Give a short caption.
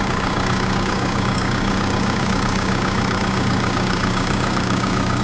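A tractor-style engine idling steadily, holding the same pitch and level throughout, with no revving.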